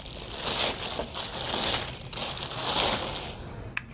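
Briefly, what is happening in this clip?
Plastic packaging wrap crinkling and rustling in irregular surges as a plastic-bagged round griddle top is handled and pulled out of a cardboard box.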